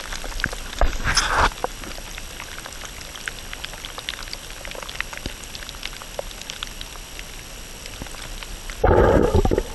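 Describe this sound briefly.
Muffled rushes of bubbling breath from a swimmer in the water.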